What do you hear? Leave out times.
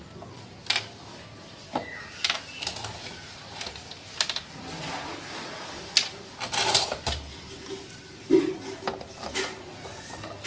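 Irregular clicks and knocks of a mixer grinder's plastic base being handled, turned over and screwed back together with a screwdriver.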